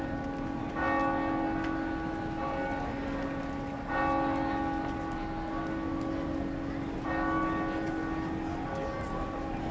Wedding Bells, Notre-Dame de Québec Cathedral.
Zoom H4N Recorder. It is the parish church of the oldest parish in North America, and the first church in North America to be elevated to the rank of minor basilica by Pope Pius IX in 1874. It is designated a World Heritage church.
QC, Canada, July 2010